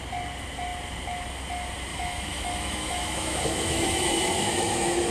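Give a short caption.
Japanese level-crossing bell dinging in a rapid, even rhythm.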